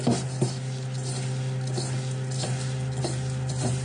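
Hands squeezing and kneading buttered biscuit crumbs in a stainless steel mixing bowl, a soft repeated squishing rustle, with a sharp knock about a third of a second in and a fainter one just after. A steady low hum runs underneath.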